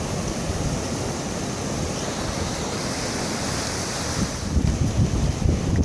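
Surf washing and breaking on the beach, with strong wind buffeting the microphone; the gusts rumble harder about four seconds in.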